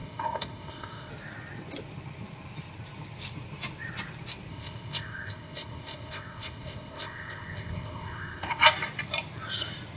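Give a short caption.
A metal spatula clicks and scrapes against the pan while dry vermicelli is stirred, giving a run of light ticks.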